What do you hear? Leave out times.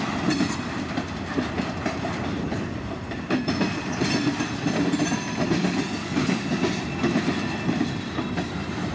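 A CSX manifest freight train's cars (covered hoppers and tank cars) rolling past close by, with a steady rumble and the continuous clatter of steel wheels on the rails.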